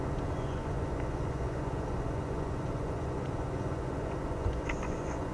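Steady low background hum and hiss with no speech, and a few faint clicks near the end.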